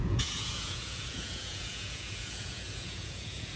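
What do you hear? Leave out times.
Diesel locomotive engines idling with a low, steady rumble.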